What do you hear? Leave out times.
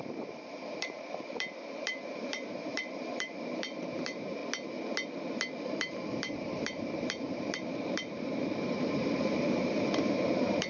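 Hand forging.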